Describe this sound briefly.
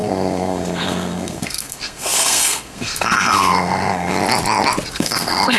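Tap water running briefly.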